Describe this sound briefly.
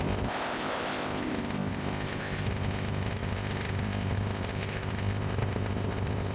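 Dirt track stock car's engine heard from inside the cockpit, revving up and easing off again and again, loud enough to distort.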